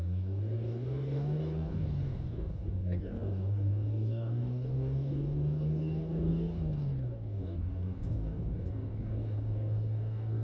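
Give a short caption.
Turbocharged 2JZ-GTE inline-six of a 1996 Lexus SC300, heard from inside the cabin.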